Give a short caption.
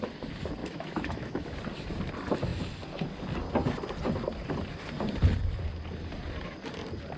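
Irregular knocks and clatter on a small fishing boat over a steady low rumble of wind and water.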